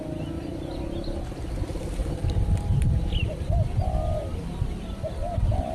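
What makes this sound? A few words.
dove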